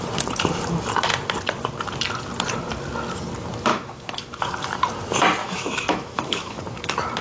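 Close-miked chewing and wet mouth sounds from two people eating rice with gravy, with utensils scraping and clicking against the plate; a few sharper clicks stand out.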